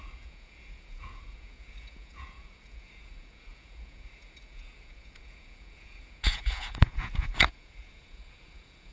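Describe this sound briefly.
Muffled scuffing, rubbing and knocking of a chest-mounted GoPro as a climber scrambles over rock, over a steady low rumble.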